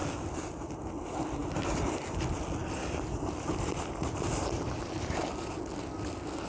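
Cut plastic ladder-lock buckle being wiggled out of nylon webbing loops by hand, with a few small clicks, over a low rumble of wind on the microphone.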